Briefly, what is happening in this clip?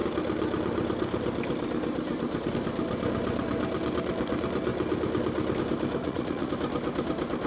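Janome Skyline S9 sewing machine stitching steadily at speed for free-motion thread painting, a fast, even run of needle strokes and the clatter of the spring-loaded free-motion foot, with the speed easing up and down slightly.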